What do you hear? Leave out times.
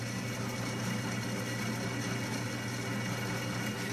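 Drill press running steadily with a constant motor hum while a twist drill bores into steel flat bar.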